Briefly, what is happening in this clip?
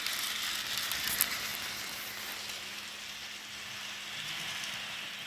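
Model passenger train rolling past on its track.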